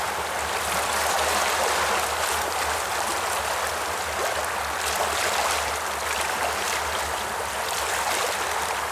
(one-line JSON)
{"title": "The Netherlands - Ketelmeer: melting ice", "date": "2013-01-27 14:40:00", "latitude": "52.62", "longitude": "5.65", "altitude": "2", "timezone": "Europe/Amsterdam"}